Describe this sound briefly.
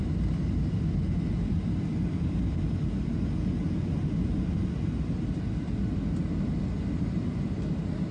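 Boeing 737-700 cabin noise on final approach: steady engine and airflow drone heard from a seat over the wing.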